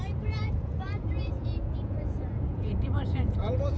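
Steady low road and engine rumble inside a moving car's cabin, with voices over it.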